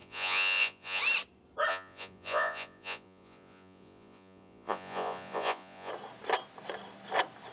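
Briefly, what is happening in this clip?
Cordless drill/driver driving a screw into a through-hull strainer cage on a wooden hull, in several short trigger bursts.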